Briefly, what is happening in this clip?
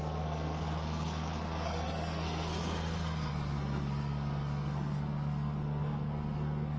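Classic Ford Cortina cruising at motorway speed, heard from inside the cabin: a steady engine drone under road and wind noise.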